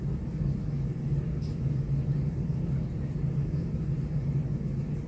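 Steady low hum and rumble of background machinery, with one faint click about one and a half seconds in.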